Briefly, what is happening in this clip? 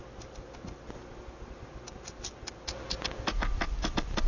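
Tokay gecko crunching a grasshopper.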